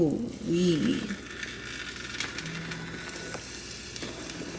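T-bone roast in broth cooking in an open slow cooker: a soft, steady crackling sizzle with scattered small clicks, a sign that the pot is hot and simmering.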